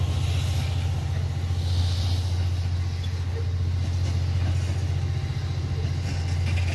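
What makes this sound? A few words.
train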